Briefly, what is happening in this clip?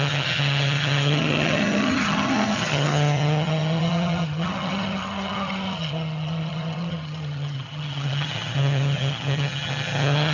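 Rally car engines at full throttle on a wet gravel stage: the pitch climbs through each gear, with brief lifts and drops at the gear changes. The cars pass one after another, over a steady hiss of wet gravel and spray under the tyres.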